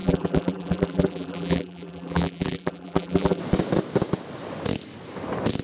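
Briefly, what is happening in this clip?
Fireworks being fired at close range.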